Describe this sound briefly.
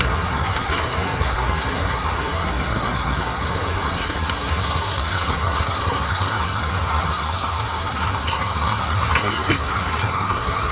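A steady engine-like rumble with a constant hum, picked up by an underwater camera.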